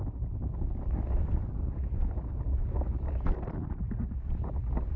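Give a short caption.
Heavy wind buffeting the microphone over the hiss and irregular slaps of water against a windsurf board planing across choppy water.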